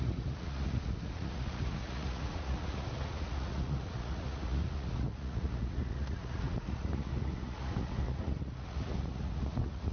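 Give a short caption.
Wind buffeting an action camera's microphone while riding through heavy rain: a steady, rumbling rush with a hiss over it.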